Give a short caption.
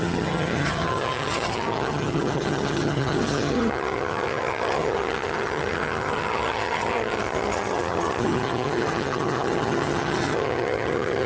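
NASCAR late model stock cars' V8 engines running laps on a short track, their pitch rising and falling as the cars accelerate and go past.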